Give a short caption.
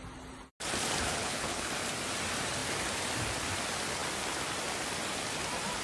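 A steady, loud rush of floodwater surging down a street, with heavy rain falling.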